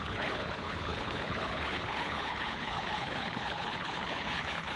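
The screw-studded rear wheel of an electric snow racer spinning on ice, its 240 screw heads scraping and chipping the surface in a steady hiss.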